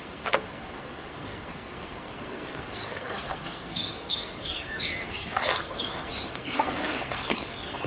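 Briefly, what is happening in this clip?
A songbird singing faintly.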